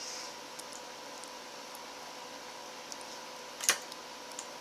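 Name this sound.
lamp socket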